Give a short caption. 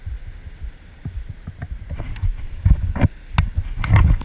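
Wind rumbling on a chest-mounted camera's microphone.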